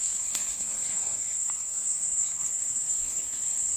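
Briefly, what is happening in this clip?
Insects chirring in one steady, unbroken high-pitched drone.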